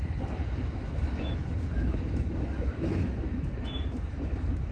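Running noise of a JR Chuo Line electric train heard from on board: a steady low rumble of wheels on rail as it rolls through pointwork, with a couple of brief faint high squeals.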